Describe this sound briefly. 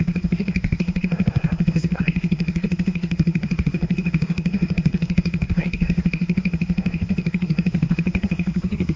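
Kawasaki Rouser RS200 single-cylinder engine idling through a muffler fitted with a turbo whistle insert, giving a steady high whistle over the exhaust note.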